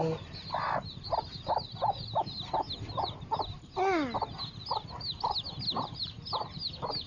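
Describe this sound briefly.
A mother hen clucking in quick, evenly spaced series while her chicks peep constantly in high, rapid chirps.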